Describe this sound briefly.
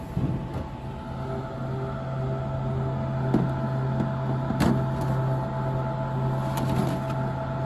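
HP ProLiant DL580 G4 server fans humming steadily while the CPU module is handled and slid into the chassis, with a few sharp clicks and knocks.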